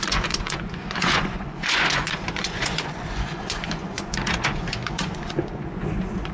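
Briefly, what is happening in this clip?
Old window tint film being peeled off car glass after steaming, crackling and ticking irregularly as it comes away, over a low steady hum.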